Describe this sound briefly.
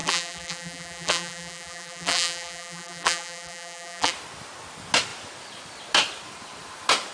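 Long wooden pole brought down on a heap of chopped wood chips on a concrete floor, pounding the chips.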